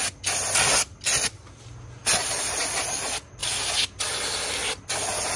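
Aerosol can of brake cleaner spraying in about seven hissing bursts, some short, some a second or so long, with brief pauses between them.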